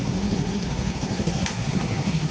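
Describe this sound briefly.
Excavator's diesel engine running steadily at idle.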